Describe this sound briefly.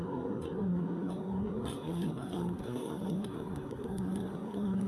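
Stick welding arc crackling and sizzling as a 7018 electrode runs a straight stringer bead.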